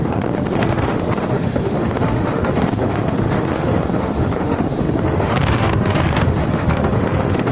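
Strong dust-storm wind buffeting the microphone, a loud continuous rumble with a harder gust about five seconds in.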